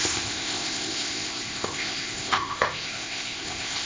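Onion paste and ginger-garlic paste sizzling in hot oil in a wok while a spatula stirs them: frying the masala base. A few short clicks of the spatula against the pan, the loudest two coming close together past the middle.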